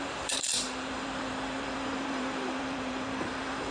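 Slime being squeezed in the hands gives one short, crackly pop about half a second in, over a steady low hum.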